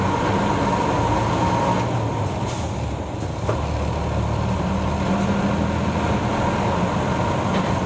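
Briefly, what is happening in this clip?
Diesel route bus running along the road, heard from inside the cabin. The engine note changes several times as it speeds up, shifts gear and eases off.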